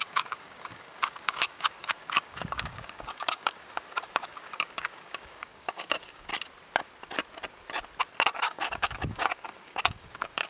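Quick, irregular clicks and scrapes of a metal tool and hand working on a chainsaw's clutch side cover and sprocket area, which are caked with sawdust and oil.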